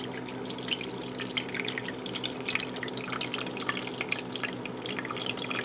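Chicken broth pouring from a carton into a stainless steel Instant Pot inner pot, a steady trickle with small irregular splashes as it runs over a raw turkey.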